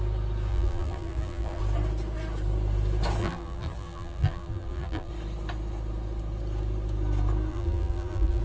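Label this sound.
backhoe loader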